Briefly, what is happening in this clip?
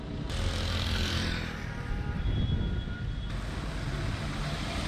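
Street traffic: vehicle engines running past steadily.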